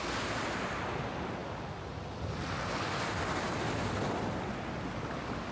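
Sea surf washing up and drawing back on a pebble shore, swelling twice with a lull about two seconds in.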